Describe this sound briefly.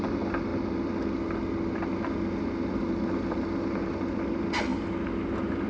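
Heavy diesel construction machinery running steadily.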